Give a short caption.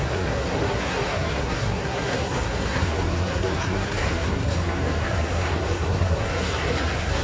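Freight cars of a Maryland Midland train rolling steadily past close by, wheels clacking over the rail joints.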